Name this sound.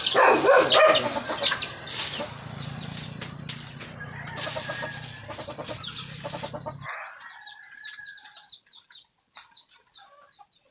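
chicken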